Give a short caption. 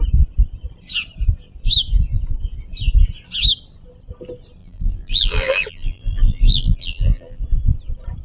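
Songbirds chirping.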